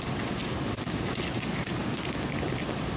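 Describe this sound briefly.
Kitten suckling from a feeding bottle: faint, irregular little wet clicks and smacks of its mouth on the nipple.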